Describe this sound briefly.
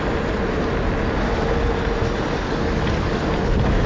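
Wind buffeting the microphone of a camera carried on a moving bicycle, a steady low rumble with a faint steady hum under it and a few light ticks.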